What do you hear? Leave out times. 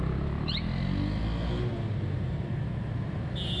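City road traffic: motorbike engines passing close by over a steady rumble, their pitch rising and falling as they go past.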